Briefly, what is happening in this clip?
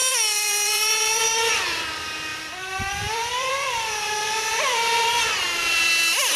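Traxxas Revo 3.3's small two-stroke nitro engine, new and still in break-in, revving high as the RC truck makes repeated speed passes. The pitch climbs as it comes close, drops sharply as it goes by, and settles to a steady lower note between runs.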